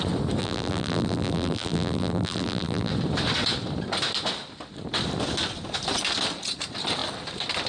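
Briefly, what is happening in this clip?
Car tyres rolling slowly over the loose wooden deck planks of a suspension bridge: a low rumble with many irregular knocks and clacks as the boards shift under the wheels.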